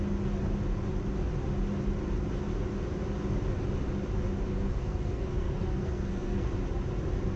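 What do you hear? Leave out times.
R62A subway train running, heard from inside the car: a steady rumble of wheels on rail with a constant low hum.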